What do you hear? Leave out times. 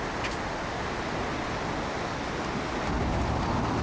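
Strong sea waves breaking and washing up the shore.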